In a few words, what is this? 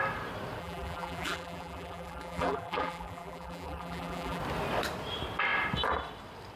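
pliers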